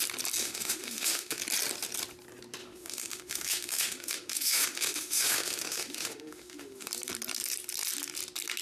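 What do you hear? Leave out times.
Foil trading-card pack wrappers crinkling and tearing as Bowman University football packs are opened one after another, in irregular bursts with short lulls, over a faint steady hum.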